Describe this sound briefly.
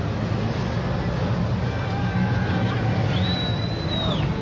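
Saloon stock car engines revving hard, with tyres skidding on the loose dirt track as a car spins in a cloud of dust.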